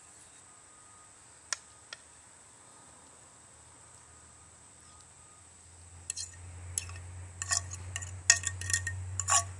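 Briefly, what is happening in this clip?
A metal fork working in a skillet of gravy, quiet for most of the time.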